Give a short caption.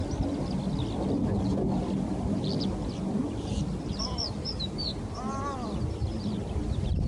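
Wind buffeting the microphone in an open field, with scattered small-bird chirps throughout.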